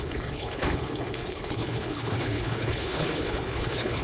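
Kadai paneer gravy simmering faintly in a nonstick pan, a soft bubbling sizzle, with one light click about a second in.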